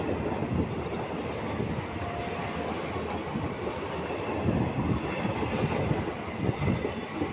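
Passenger train coaches rolling past, with a steady rumble of wheels on the rails and repeated clattering knocks.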